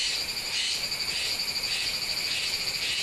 水簾洞步道, Emei Township, Hsinchu County - Insect beeps
Insect beeps, Cicadas sound, r, Sound of water, Binaural recordings, Sony PCM D100+ Soundman OKM II
1 November, ~12:00